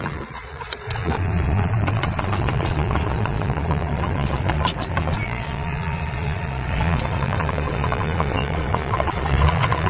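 Diesel engine of a piece of heavy earthmoving equipment running steadily under load, with scattered clanks and knocks. The engine sound drops briefly near the start and picks up again about half a second in.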